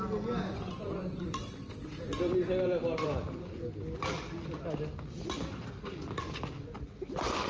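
Badminton rackets striking a shuttlecock in a doubles rally: sharp hits about once a second, about seven in all, the loudest near the end. Voices of onlookers are heard underneath.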